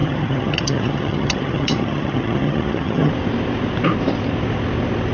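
Scattered light clicks and taps of a circuit board and a TO-220 voltage-regulator IC being handled and fitted together, with a few sharp ticks and two duller knocks, over a steady low hum.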